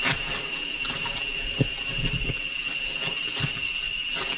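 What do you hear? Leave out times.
Steady, high-pitched insect drone of the rainforest, one unbroken tone, with scattered sharp clicks and rustles on top.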